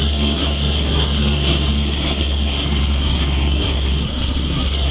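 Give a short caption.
A De Havilland Canada DHC-6 Twin Otter's Pratt & Whitney PT6A turboprop engines and propellers, heard from inside the cabin as the aircraft comes in to land and rolls along the runway.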